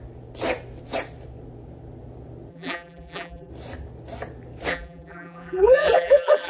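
A cat giving about six short, sharp, sneeze-like bursts of breath, spaced roughly half a second to a second and a half apart. Near the end comes a loud, wavering, rapidly repeating pitched call.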